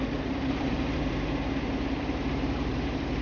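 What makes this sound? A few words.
vehicle engine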